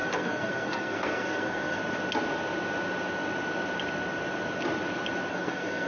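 Heavy steel fabrication shop ambience: a steady hum with a thin high whine, broken by scattered sharp metallic clicks and knocks, the loudest about a second in.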